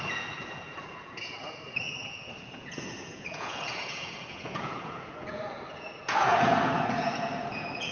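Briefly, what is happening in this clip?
Badminton doubles rally: repeated sharp racket strikes on the shuttlecock and brief shoe squeaks on a wooden court.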